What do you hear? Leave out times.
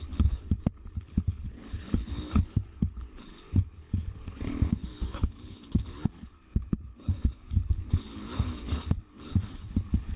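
Dirt bike engine running, heard close up from the bike, with frequent low thumps and sharp knocks as the bike jolts over a rough woods trail.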